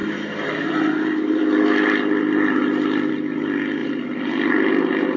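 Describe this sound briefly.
A motor vehicle engine running.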